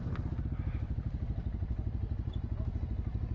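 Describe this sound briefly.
Quad (ATV) engine blipped a few times.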